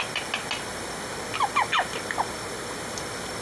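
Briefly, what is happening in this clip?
Sharp finger clicks in two quick runs of four.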